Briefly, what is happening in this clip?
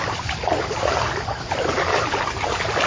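Water splashing and trickling in irregular bursts, as hands and feet work through shallow water.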